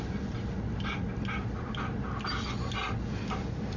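Black Labrador panting rapidly, about two breaths a second, over a steady low hum.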